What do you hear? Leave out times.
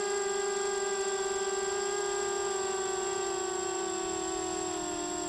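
A ZMR250 250 mm quadcopter's four DYS BE1806 2300KV brushless motors spinning 5×3 inch propellers, whining steadily in flight as picked up by the onboard camera.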